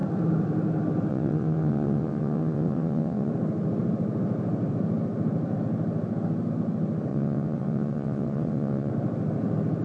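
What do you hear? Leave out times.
Farm tractor's diesel engine running under steady load as it pulls a seven-shank subsoiler deep through hard ground, a constant low drone with no change in pace.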